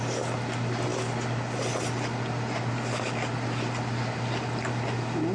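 A person chewing food, with small mouth sounds and chopsticks picking at a plate of salad. A steady low hum runs underneath.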